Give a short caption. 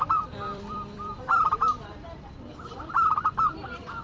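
Zebra dove (perkutut) cooing.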